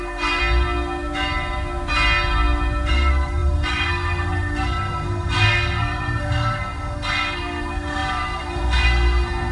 St. Marys Church Bells, Tartu, Estonia